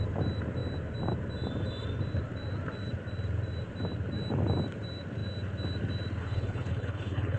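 Motorcycle engine running steadily while riding, with the rush of road noise.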